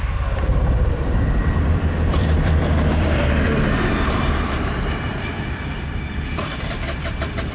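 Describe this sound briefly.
Wind rushing over the microphone on a moving TVS Scooty Pep+ scooter, with its small engine and tyres running underneath.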